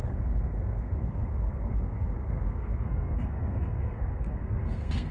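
Steady low outdoor rumble, even and without rhythm, with a brief faint higher sound about five seconds in.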